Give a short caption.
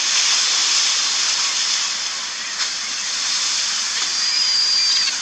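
Steady hissing ambient noise, like wind or surf.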